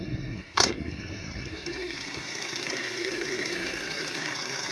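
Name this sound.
car engine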